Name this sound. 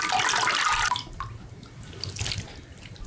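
water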